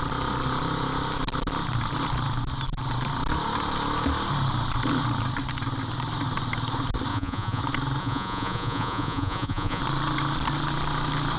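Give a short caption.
Motorcycle engine running as it is ridden, its pitch rising and falling with the throttle, heard from an onboard camera with wind and rain noise on the microphone.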